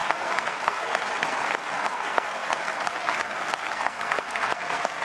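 Large crowd applauding, a dense, steady clapping.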